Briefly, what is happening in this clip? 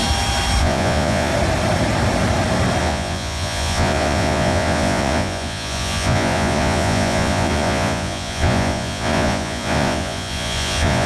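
Jet engine on a monster fire truck running loud and steady as it torches a burning Jeep.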